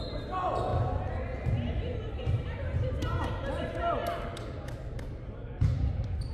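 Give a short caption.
Volleyballs being hit and bouncing on a hardwood gym floor, with players and spectators calling out and chattering, all echoing in a large gymnasium.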